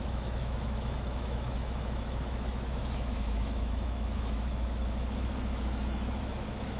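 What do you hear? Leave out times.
Semi truck's diesel engine running, heard from inside the cab as a steady low drone.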